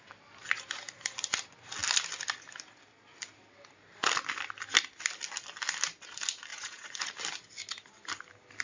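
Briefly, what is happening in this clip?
Clear plastic bags crinkling and rustling as hands handle them and press them down, in irregular crackly bursts with a couple of short pauses.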